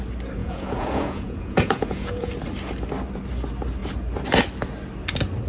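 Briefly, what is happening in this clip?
Hand staple gun driving quarter-inch staples through upholstery fabric into a plywood stool seat.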